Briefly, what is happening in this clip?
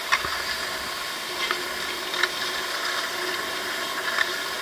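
Skis sliding over packed snow: a steady faint hiss with scattered sharp clicks and ticks.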